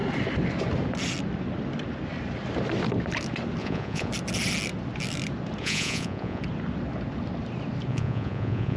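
Knocks and scrapes against a Hobie fishing kayak's hull and gear, several sharp knocks in the first half, followed by a few short rushing bursts of noise as the angler handles his rod over the side.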